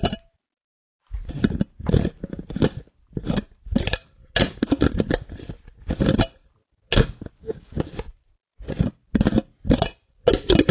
20180428 Opening and closing a small, metal coffee canister
can, canister, container, Foley, handling-noise, metal, metallic, onesoundperday2018, tin